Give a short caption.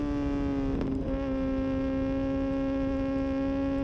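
2006 Honda CBR1000RR's inline-four engine running hard at track speed.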